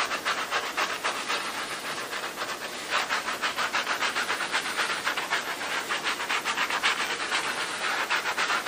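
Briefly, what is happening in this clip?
Surgical scrub brush scrubbing soapy hands and forearms during a pre-operative surgical hand scrub.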